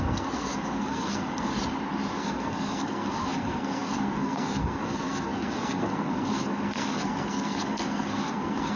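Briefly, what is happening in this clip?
Flat paintbrush brushing varnish onto a tape-covered jar lid: soft scratchy strokes and light, irregular handling ticks, over a steady background hum.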